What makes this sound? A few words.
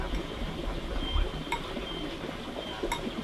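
spoon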